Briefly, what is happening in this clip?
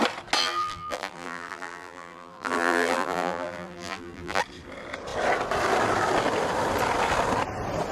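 Skateboard wheels rolling over concrete and asphalt: a long, even rolling noise that swells and fades.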